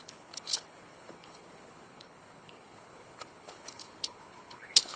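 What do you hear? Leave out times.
Tent pole sections clicking and clacking against each other as they are handled and folded, in scattered sharp clicks.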